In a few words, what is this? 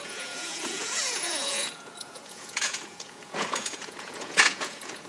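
trampoline net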